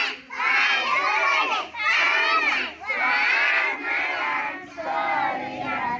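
A group of young children shouting a chant together in short, loud phrases, about one phrase a second.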